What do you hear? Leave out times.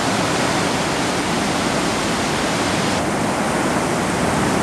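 Floodwater pouring over the full width of a river weir into churning whitewater: a steady rushing noise. The river is in flood. The high hiss of the noise thins and returns several times.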